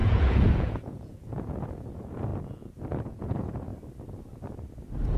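Street noise with wind on the microphone, falling away after about a second to a quieter gusting hiss; near the end a steady low rumble of a car driving, heard from inside the cabin.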